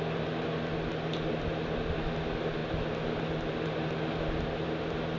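A steady machine hum: an even low drone with a noise hiss over it, unchanging throughout.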